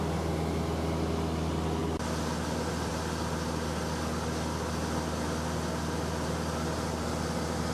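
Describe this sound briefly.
Cessna 172's piston engine and propeller droning steadily, heard inside the cabin in cruise.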